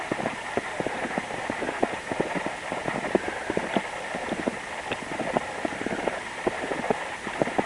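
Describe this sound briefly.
Footsteps crunching through fresh snow.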